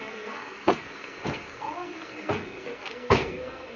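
Four sharp knocks or clacks about a second apart, the last the loudest, over faint background voices.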